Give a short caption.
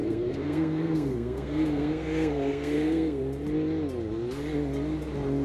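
Off-road buggy engine revving hard while the buggy slides in circles on loose gravel. The engine's pitch keeps rising and falling in waves.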